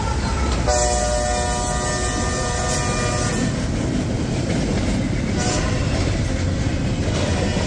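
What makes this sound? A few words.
freight train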